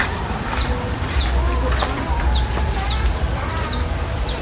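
A bird calling over and over with short, high chirps that fall in pitch, about two a second. Longer downward sweeps alternate with shorter, flatter notes. A faint steady high whine runs underneath.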